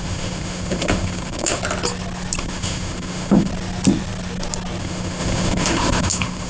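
Scattered small crackles and clicks of crisp, flaky puff pastry being broken and handled by hand, with two soft knocks about halfway through, over a steady low hum.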